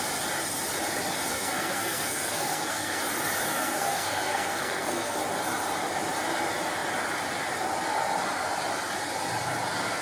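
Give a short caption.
Steady hissing rush of wort running through the lauter tun's outlet pipework and needle valve during run-off to the kettle.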